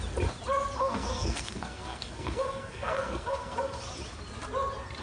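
Chickens clucking: short pitched calls repeating about once a second, over a low rumble on the microphone.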